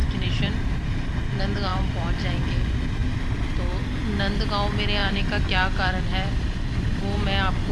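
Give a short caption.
Steady low road and engine rumble of a moving car heard from inside the cabin, with voices talking on and off over it.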